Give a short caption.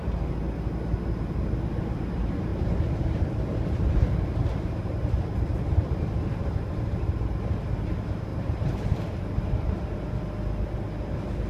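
Interior of an Optare Versa single-deck bus on the move: a steady low diesel engine and road rumble through the saloon, with occasional rattles.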